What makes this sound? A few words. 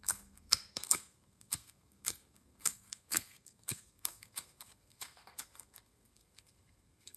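slime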